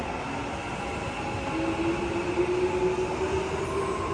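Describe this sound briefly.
Gyeonggang Line 371000-series electric train pulling away, its traction motors whining in several tones that slowly rise in pitch over a steady rumble.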